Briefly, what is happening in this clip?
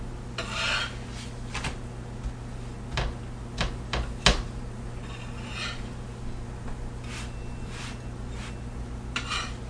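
Metal spatula scraping across a flat griddle (tawa) and clicking against it as it is worked under a dhal puri to lift and turn it: a few short scrapes.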